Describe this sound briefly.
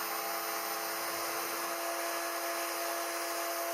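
High-speed spindle of a CNC-Step High-Z S-720/T router running steadily while its small end mill cuts a thin metal sheet: a steady whine of several tones over an even hiss.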